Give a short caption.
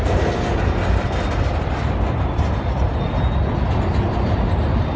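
CSX manifest freight train's boxcars and tank cars rolling slowly past: a steady rumble of steel wheels on the rails, with a few faint knocks.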